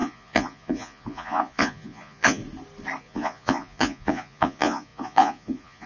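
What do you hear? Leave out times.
Metal spatula scraping and tapping against a wok while stir-frying a ground spice paste in oil.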